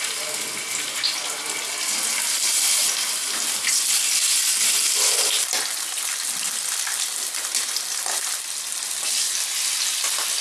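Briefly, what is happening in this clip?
Marinated fish pieces sizzling as they shallow-fry in hot oil, with scattered spits and crackles.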